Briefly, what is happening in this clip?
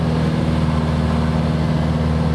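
Cessna 180's six-cylinder Continental O-470 engine and propeller droning steadily in flight, heard from inside the cabin.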